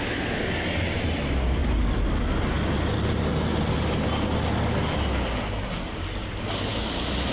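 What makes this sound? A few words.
narrowboat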